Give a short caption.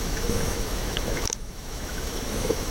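Sea water sloshing and gurgling around a camera held just under the surface, with scattered small clicks and splashes.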